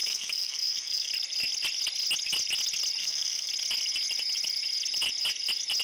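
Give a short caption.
Night chorus of insects trilling steadily in high-pitched bands, with scattered clicks.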